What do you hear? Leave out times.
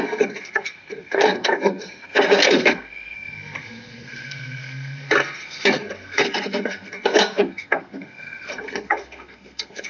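Irregular clicks, knocks and rattles in bursts with short pauses: a replacement trunk lock cylinder and its metal hardware being handled and worked into place in a Honda Civic trunk lid.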